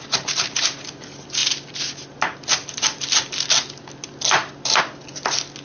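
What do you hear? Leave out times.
Chef's knife chopping fresh celery on a paper-covered wooden cutting board.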